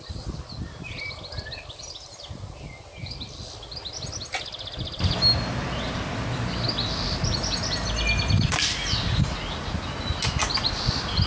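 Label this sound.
air rifle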